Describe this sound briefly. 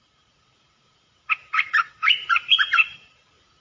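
Bulbul singing two short phrases of quick, bubbly, sliding notes.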